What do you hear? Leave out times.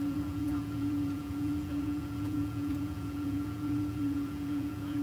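Boeing 777-200 cabin noise while taxiing.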